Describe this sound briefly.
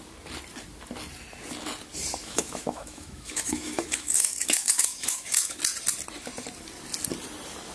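Irregular crackling and crinkling with scattered sharp clicks and light clinks, in short clusters of bursts rather than a steady sound.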